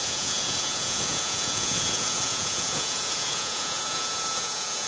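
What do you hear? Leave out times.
Parkside handheld circular saw running steadily as it cuts through a sheet of board.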